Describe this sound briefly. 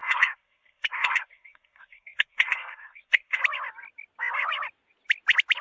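Quails calling over and over, sharp quick whistled notes in twos and threes alternating with rasping calls, used as a caller sound to lure wild quail.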